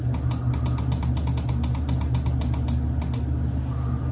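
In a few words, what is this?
computer mouse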